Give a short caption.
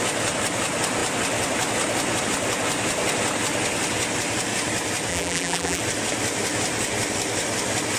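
LSD-400B automatic high-speed paper bag making machine running: a fast, steady mechanical clatter.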